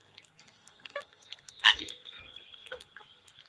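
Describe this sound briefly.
A flock of rose-ringed parakeets feeding on rice grains spread on concrete: many sharp clicks of beaks pecking at the grains, mixed with short chirps and squawks.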